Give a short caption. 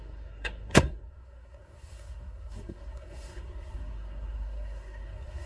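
Low steady rumble of handling noise and wind on a handheld microphone.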